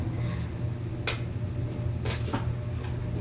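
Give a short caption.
Scattered sharp clicks of a plastic LOL Surprise ball being handled, about six at irregular intervals.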